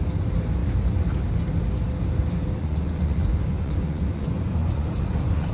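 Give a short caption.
Steady low rumble and hum of an Airbus A320 cabin at the gate, its air-conditioning and ventilation running, with a faint steady tone and a few light clicks and knocks.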